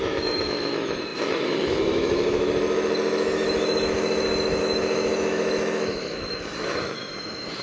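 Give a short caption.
Steady whine of radio-controlled hydraulic construction models (wheel loader and excavator).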